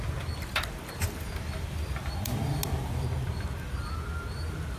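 A knife blade tapping and cracking eggshells: a handful of sharp clicks, the loudest about two and a half seconds in.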